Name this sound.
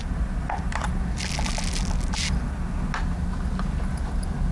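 screwdriver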